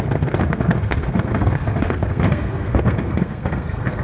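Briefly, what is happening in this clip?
Fireworks display at full intensity: aerial shells bursting in rapid succession, many sharp cracks and bangs packed closely over a continuous low rumble.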